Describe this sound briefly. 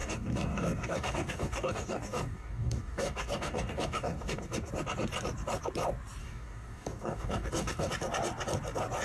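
A coin scraping the coating off a paper scratch card in quick, faint strokes.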